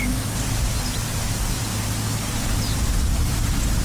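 Steady low outdoor rumble with a faint hum underneath, and a faint bird chirp about three seconds in.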